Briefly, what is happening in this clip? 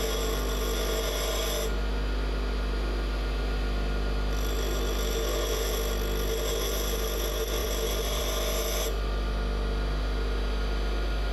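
Bench grinder motor running steadily with the hiss of a drill bit being sharpened on its wheel.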